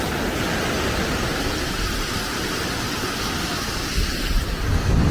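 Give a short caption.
Steady rushing of falling water from a waterfall.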